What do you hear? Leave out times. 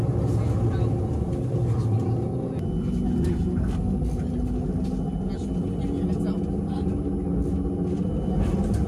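Electric tram running, heard from inside the car: a steady rumble of the wheels with the motors' hum.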